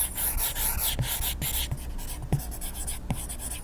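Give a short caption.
Stylus drawing on an iPad Pro screen covered with a paper-texture film, its bare nib making scratchy strokes and light taps.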